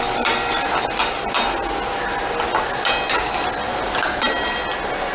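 A metal utensil clinking and knocking against a metal cooking pot while cooked basmati rice is spread in a layer over the biryani gravy: about nine irregular sharp clinks, some with a brief ring.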